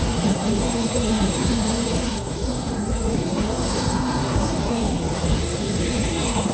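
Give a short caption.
Turbine engines of scale RC J-10 model jets running at flight power: a steady jet roar with a high turbine whine.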